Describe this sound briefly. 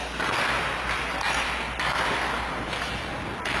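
Ice hockey play after a faceoff.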